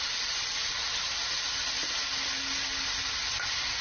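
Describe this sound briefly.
Masala-coated pieces of suckermouth armoured catfish sizzling in hot coconut oil in a frying pan over a wood fire.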